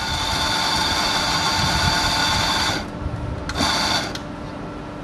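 Electric coffee grinder motor running steadily as it grinds an espresso dose, stopping about two and a half seconds in, then running once more for a short burst of under a second.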